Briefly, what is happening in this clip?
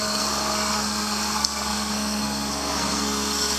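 Diesel engine of a Sullair 900H portable rotary-screw air compressor running at a steady speed, with a steady hum.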